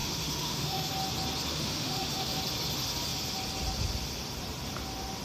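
Steady outdoor ambience: a high, even hiss of insects chirring in the surrounding trees over a low rumble of distant town traffic, with a faint tone that comes and goes.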